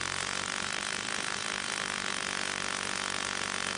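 Corded electric hammer drill running steadily as it bores a hole into a concrete roof slab.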